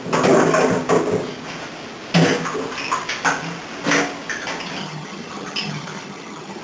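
Dishes and utensils clattering and knocking at a kitchen sink during dishwashing: a run of clinks between about half a second and a second in, then separate knocks, the sharpest about two seconds in and another about three and a half seconds in.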